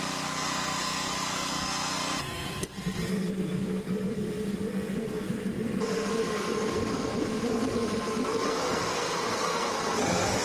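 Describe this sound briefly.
Homemade gas-turbine jet engine running at full power: a loud, steady rush of noise with faint high whining tones. Its character changes abruptly several times.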